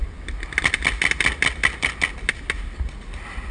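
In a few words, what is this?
paintball gun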